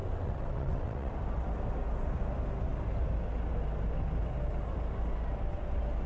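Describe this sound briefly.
Steady low rumble of road traffic and vehicle noise while driving through city streets.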